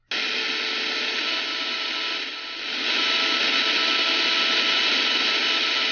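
Shortwave static hissing from a Prunus J-401 portable radio's speaker on an empty frequency, with a faint buzz that comes with adjusting the volume. It cuts out for a moment near the start, then gets louder about two and a half seconds in as the volume is turned up.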